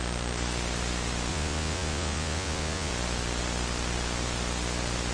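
Steady, quiet static hiss with a low electrical hum underneath, unchanging throughout.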